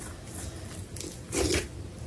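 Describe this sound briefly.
Foamy bubbly slime, made of glue, foam and liquid foam soap, being pressed and smoothed by hand into a plastic tub: faint, irregular crackles and small pops.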